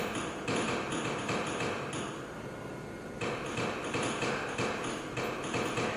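Repeated metallic tapping, like hand tools working a small metal part, coming from a video installation's soundtrack.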